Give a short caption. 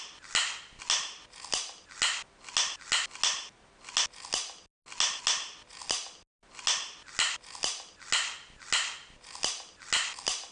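Lip smacking while tasting homemade mayonnaise.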